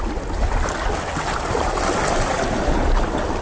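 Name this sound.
sea water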